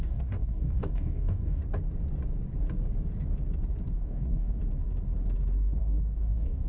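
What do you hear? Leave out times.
A four-wheel-drive vehicle crawling slowly over a rocky dirt trail: a steady low engine and drivetrain rumble, with scattered short knocks and clicks from stones and suspension.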